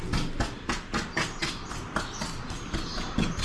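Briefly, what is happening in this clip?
A fork docking pizza dough in a pizza pan: quick, repeated taps as the tines stab through the dough and strike the pan.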